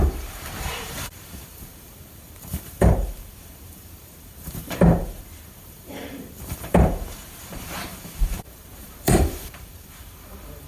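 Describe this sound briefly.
Steel-tip darts striking a sisal bristle dartboard.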